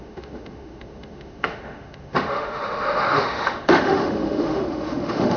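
Skateboard wheels rolling on pavement, with a loud smack about three and a half seconds in as the board lands a jump down a long stair set, then rolling on. A few faint ticks and a knock come before the roll starts.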